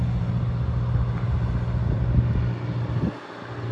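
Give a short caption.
Airplane on landing approach passing low.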